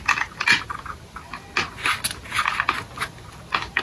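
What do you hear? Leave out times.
Hands fitting controller wire leads to HO-scale model railroad track: scattered small clicks, scrapes and rustles of plastic and wire.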